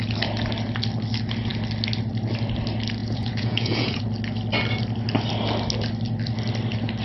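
Several Tosa inu puppies lapping and chewing soft, mushy food from a shared tray: a busy, continuous patter of small wet licking and smacking clicks. A steady low hum runs underneath.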